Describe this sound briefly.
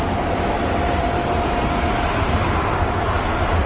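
Boeing 787-9 jet engines running at taxi power: a steady whine over a broad rush.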